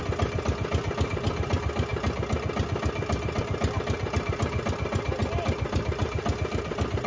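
Small engine of an outrigger fishing boat running steadily, with an even, rapid pulse.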